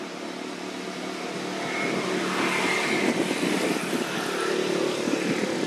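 A motor engine running steadily, growing louder over the first two seconds or so and then holding.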